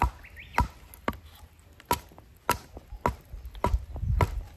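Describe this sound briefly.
Resin-rich fatwood tinder stick being split into kindling.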